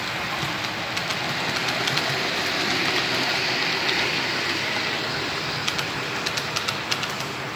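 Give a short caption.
Model trains running on a layout: the steady rolling whir of small electric locomotive motors and wheels on the track, with scattered clicks as the cars pass over rail joints and turnouts.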